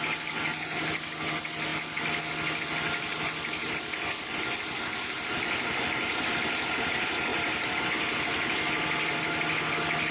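High-speed facial tissue paper log saw running steadily: a dense mechanical din with steady hum tones, a little louder from about five seconds in.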